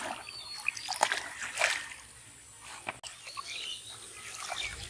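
Shallow muddy floodwater splashing and trickling as a plastic basin is emptied and hands scoop and grope through the water, in a few short splashes.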